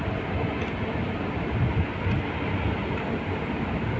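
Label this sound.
ship engine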